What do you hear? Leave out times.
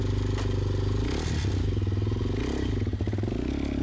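Suzuki LT-Z400 quad's single-cylinder four-stroke engine running steadily at low revs.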